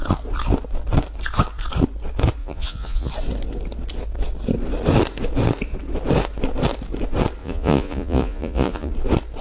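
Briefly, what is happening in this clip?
Ice being bitten and chewed close to the microphone.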